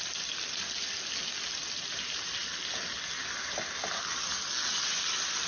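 Seasoned salmon fillets and shrimp frying in hot oil in a pan, a steady sizzle, with a few faint clicks about one second and three and a half seconds in as the food is handled.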